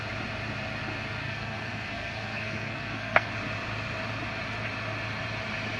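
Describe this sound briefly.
Steady background hum and hiss.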